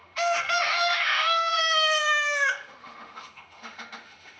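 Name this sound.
rooster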